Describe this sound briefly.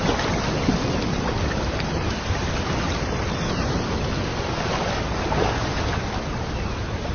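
Small sea waves washing onto a pebble beach: a steady surf hiss that swells and eases as each wave breaks and draws back.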